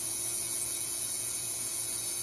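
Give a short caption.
Mitsubishi RC32-B CNC cylindrical grinder running with coolant splashing over the grinding wheel and workpiece: a steady hum and tone under a watery hiss.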